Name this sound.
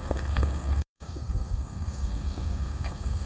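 insects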